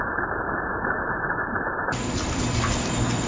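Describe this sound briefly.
Slowed-down sound of a shot plastic water jug emptying: a muffled, low rushing of water that slowly grows louder.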